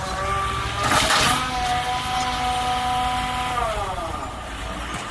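Truck-mounted crane's engine running high with a steady whining tone, its pitch sliding down about four seconds in as the revs fall. A single loud bang comes a little over a second in.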